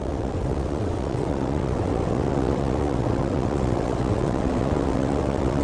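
Blizzard wind blowing as a steady, low rushing that slowly grows louder.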